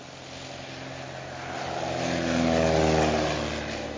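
Single-engine Piper light aircraft at full takeoff power flying past just after lift-off: the propeller and engine drone grows louder, peaks about three seconds in, and drops in pitch as the plane goes by.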